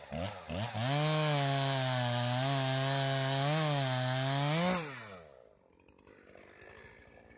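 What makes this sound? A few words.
chainsaw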